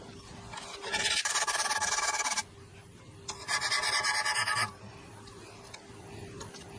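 Hacksaw cutting through a thin metal tube held in a vise: two bursts of rapid back-and-forth sawing, each about a second and a half long, with a short pause between them.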